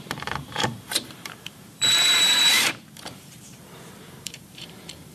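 Cordless drill-driver driving a screw back into a keyboard's key-assembly frame: one steady burst of motor whine, a little under a second long, about one and a half seconds in. A few light clicks come before it.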